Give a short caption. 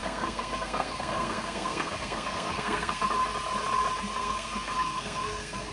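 Fowler Class Z7 steam ploughing engine running under steam: a steady mechanical clatter with steam hissing, and a thin steady high tone running through it.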